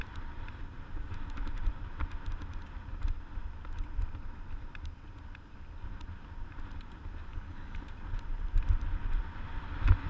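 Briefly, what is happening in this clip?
Mountain bike ridden along a dirt singletrack trail, with a low wind rumble on the microphone, tyres rolling over dirt, and frequent clicks and rattles from the bike over bumps.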